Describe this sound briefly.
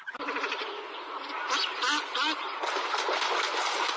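A run of different bird calls, one clip after another. First a rapid clicking rattle.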